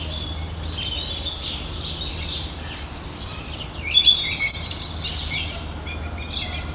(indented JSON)
{
  "title": "R. Joaquim Belchior, Maceira, Portugal - Early morning on a cold day.",
  "date": "2022-01-12 09:00:00",
  "description": "Tech: Tascam DR-40X + Clippy XLR EM272, Matched Stereo Pair",
  "latitude": "39.17",
  "longitude": "-9.34",
  "altitude": "13",
  "timezone": "Europe/Lisbon"
}